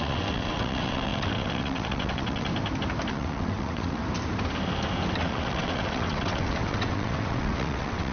Jincheng Park, Tucheng Dist., New Taipei City - Bamboo forest
Bamboo forest, Traffic Sound
Zoom H4n +Rode NT4
Tucheng District, New Taipei City, Taiwan, December 2011